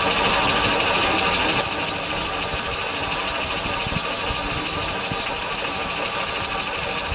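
Open-frame test vehicle running and driving off, a steady engine-like noise with heavy hiss. It cuts in suddenly and drops a little in level about one and a half seconds in.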